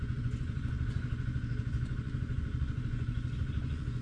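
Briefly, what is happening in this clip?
Small motorcycle engine running steadily at an even speed.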